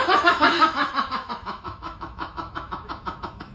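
A person laughing hard in a fast run of ha-ha bursts, about six a second, loudest at the start and trailing off before cutting off near the end. A steady background rumble comes in as it stops.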